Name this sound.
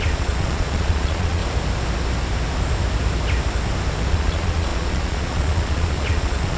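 ambience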